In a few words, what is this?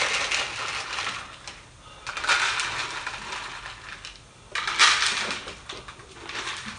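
pet food pouring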